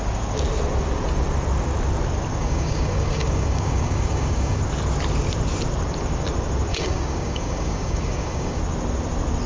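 Crickets chirring steadily in one high, even tone, with a single sharp click about six and a half seconds in.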